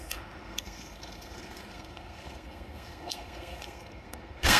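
Two small clicks, then a single sharp bang from a Black Cat Pyrocracker firecracker going off near the end, fading quickly.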